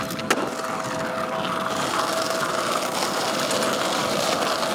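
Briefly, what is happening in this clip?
Skateboard wheels rolling over tiled pavement in a steady rumble.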